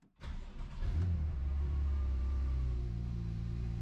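Porsche 911 Turbo S (991) twin-turbo flat-six starting. It cranks about half a second in, flares briefly as it catches, then settles into a steady idle.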